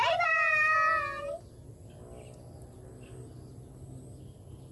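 Young girls' high voices singing a short line, ending on a long drawn-out note about a second in, after which only a faint low hum remains.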